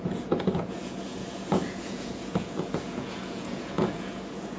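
Hands pressing a raw steak into dry espresso rub in a stainless steel bowl: soft rustling, with about five light knocks against the bowl spread through.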